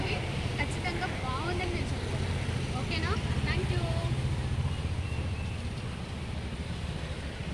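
Street traffic: a steady low engine rumble that swells about two and a half to four and a half seconds in as a vehicle passes, then eases off.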